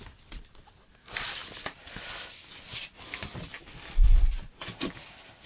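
Vinyl record and its sleeve being handled: soft rustling and sliding of paper and card with light clicks, and one loud, dull thump about four seconds in.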